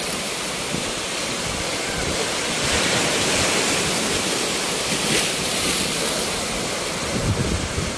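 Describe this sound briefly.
Sea surf breaking and washing on the beach in a steady wash of noise, with wind buffeting the phone's microphone.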